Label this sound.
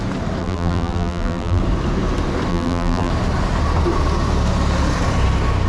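van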